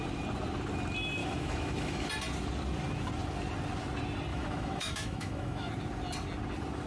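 Steady low street-traffic rumble with four sharp metal clinks, a steel spatula striking a flat griddle, two of them in quick succession about halfway through.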